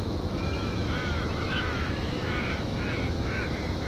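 Birds calling over and over in short, harsh, arching calls, several a second, over a steady low rumble.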